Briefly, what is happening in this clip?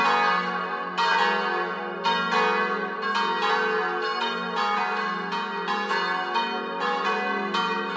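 Four church bells cast by Giovanni Colbacchini of Trento, tuned to a G-flat major diatonic scale, swinging full circle together in a plenum peal.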